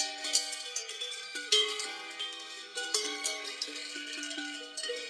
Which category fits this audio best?
Sound effects > Animals